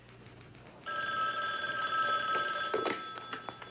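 An old desk telephone's bell ringing about a second in for roughly two seconds, then clicks and clatter as the handset is picked up to answer.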